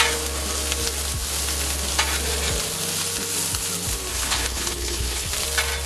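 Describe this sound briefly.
Sausage slices and vegetables sizzling steadily on a Blackstone flat-top griddle, with two metal spatulas scraping and clacking against the steel cooking surface again and again as the slices are turned and spread.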